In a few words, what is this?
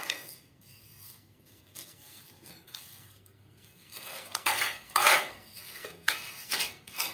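trowel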